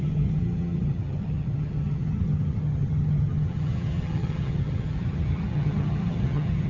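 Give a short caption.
Steady road traffic on a city street.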